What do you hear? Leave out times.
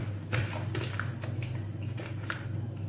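Raw chicken pieces being squished and turned by a plastic-gloved hand in a yogurt marinade in a plastic bowl: irregular wet squelches and small clicks. A steady low hum runs underneath.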